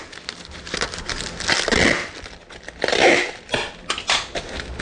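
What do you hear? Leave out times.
Packing materials being handled: plastic wrapping crinkling and tape tearing in irregular, sharp bursts.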